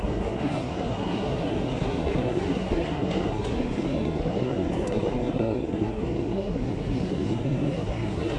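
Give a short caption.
Steady rumble of an R211 subway car running on the rails, heard from inside the car.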